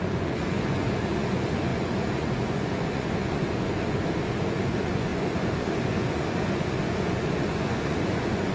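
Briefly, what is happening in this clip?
Ocean surf breaking and washing up a sandy beach: a steady, even rush of waves without distinct single breakers.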